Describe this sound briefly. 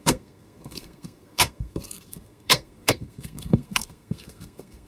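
A spoon stirring thick slime in a glass bowl, with scraping and light clicks against the glass.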